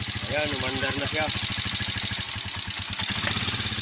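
A Rusi 150cc motorcycle's air-cooled single-cylinder four-stroke engine idling steadily with an even, rapid pulse, running again after its stiff kick starter was repaired.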